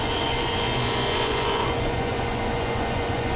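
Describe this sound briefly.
Wood lathe running with a steady hum while a hand-held turning tool cuts the spinning spindle.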